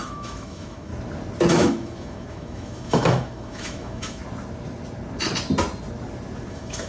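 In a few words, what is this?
utensil on bowl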